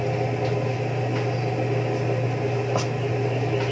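A steady low hum over an even hiss, with a single faint click about three seconds in.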